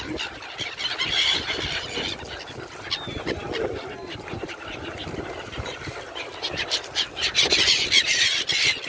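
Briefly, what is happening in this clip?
A large flock of gulls calling, many shrill overlapping cries as they crowd around food thrown from a boat.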